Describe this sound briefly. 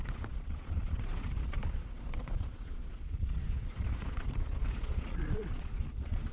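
Mountain bike descending rocky dirt singletrack: heavy wind rumble on the camera microphone, with tyres crunching over dirt and stones and the bike rattling over bumps. A thin steady high whine runs underneath.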